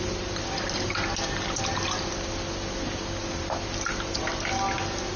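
Custard mixture of eggs, milk and sugar poured through a plastic sieve into a pot: faint dripping and trickling of liquid, with a few light ticks.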